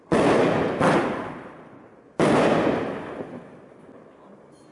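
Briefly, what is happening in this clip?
A 12-shot consumer fireworks cake (TopGun 'Malicious') firing.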